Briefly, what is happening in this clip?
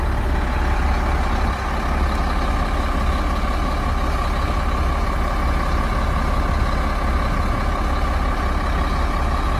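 Heavy diesel engines of Doosan wheel loaders running steadily during the recovery of a loader stuck in mud, with a deep, constant rumble.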